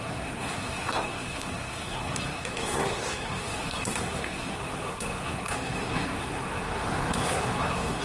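Eating at a pan of tteokbokki: metal chopsticks click sharply against the pan and a plastic ladle about five times, with a slurp about two and a half seconds in, over a steady background hum.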